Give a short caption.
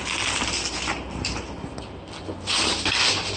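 Crinkling and rustling in irregular bursts as a cat plays with a fabric fish toy and cardboard boxes on a wooden floor.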